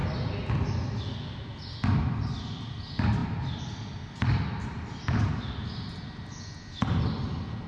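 A basketball bouncing on a concrete floor in a slow, uneven dribble of about seven bounces. Each thud echoes and dies away slowly in the large, bare hall.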